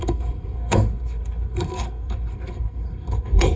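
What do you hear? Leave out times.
Irregular light metallic clicks and taps from pliers crimping and pressing crimp connectors onto the terminals of a battery charger's diode plate, over a faint low background hum.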